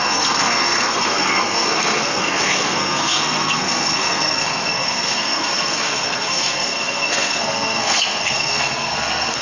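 Steady, high-pitched buzzing drone of forest insects, holding several high pitches at once, with a few short sharp chirps and clicks over it, the loudest a little over three quarters of the way through.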